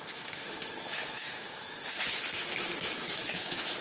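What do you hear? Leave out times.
A deck of playing cards being spread and pushed through by hand: soft sliding of card stock with light clicks and snaps as the cards catch.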